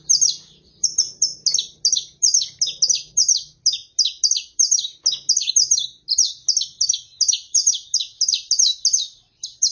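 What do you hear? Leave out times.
Saffron finches calling and singing: long runs of rapid, sharp, high chips.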